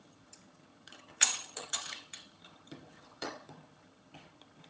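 Plastic Lego bricks clicking as they are picked off a wooden tabletop and pressed onto a model: a string of small sharp taps and snaps, the loudest about a second in.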